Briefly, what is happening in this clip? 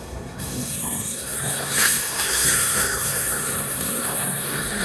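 A steady hiss of dental equipment in the mouth: water spray and suction from the hygienist's instrument during a cleaning.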